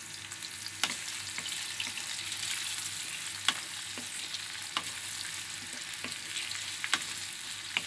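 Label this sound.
frying onions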